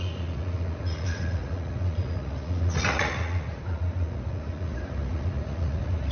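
Steady low hum of gym room noise with metal weight plates clinking on a plate-loaded shoulder press machine. The loudest clank comes about halfway through, as the handles are let down at the end of the set.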